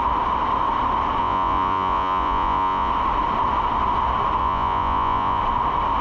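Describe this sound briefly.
Steady riding noise from a motorcycle under way: wind rushing over the microphone over a low engine and road drone, holding even throughout with no revving or change of speed.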